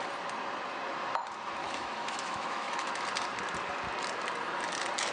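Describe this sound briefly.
Steady sizzling and fine crackling of a flatbread pancake frying in a pan on an induction cooktop, with crinkling and rattling as an instant-ramen packet is opened and the dry noodle block and seasoning go into a glass bowl.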